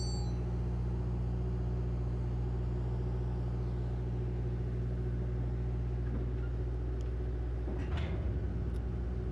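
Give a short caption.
Freight train moving slowly, with the steady low hum of a diesel locomotive engine under the rolling of covered hopper cars.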